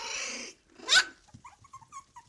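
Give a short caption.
A litter of three-week-old Tibetan terrier puppies yipping as they tussle: many short, high calls, with several loud, sharp yelps among them.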